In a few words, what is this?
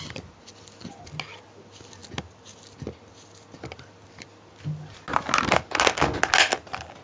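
packaging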